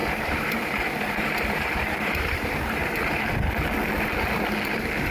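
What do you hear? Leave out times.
Steady rolling noise of bicycles riding along the trail, with wind on the microphone.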